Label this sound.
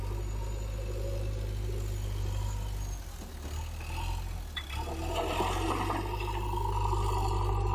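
backhoe loader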